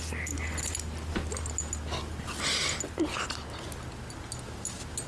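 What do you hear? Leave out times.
Beagle puppy playing with a hand on a bed, sniffing and huffing.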